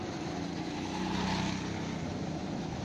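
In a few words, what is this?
go-kart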